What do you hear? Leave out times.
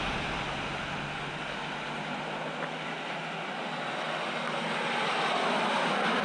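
A motor vehicle passing on a wet road.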